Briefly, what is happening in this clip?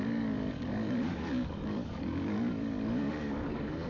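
Husqvarna dirt bike engine heard from on board, revving up and down continuously with the throttle as it rides a twisting trail.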